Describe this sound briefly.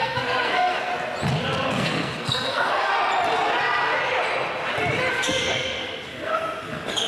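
Many players' voices and shouts echoing in a large sports hall, with balls bouncing and thudding on the floor now and then.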